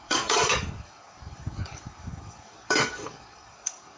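Kitchen cookware clanking: a quick double clatter of a glass pot lid going onto a stockpot and dishes being set down, then another single knock and a faint click.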